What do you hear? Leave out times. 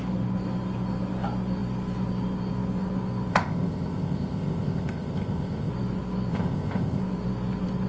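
A steady low hum runs under a few scattered light clicks and taps from biscuits and a spoon being handled in a glass dish.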